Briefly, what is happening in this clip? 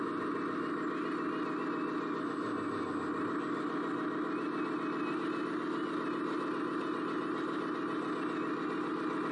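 Radio-controlled Eagle Mach A40G articulated dump truck (a scale Volvo A40G) driving, heard up close from a camera mounted on the truck.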